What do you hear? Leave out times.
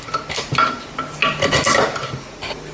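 Hand woodworking on white oak: a few sharp knocks as a chisel is driven into the leg.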